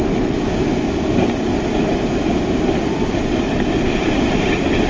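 Steady city street noise, an even low rumble of traffic.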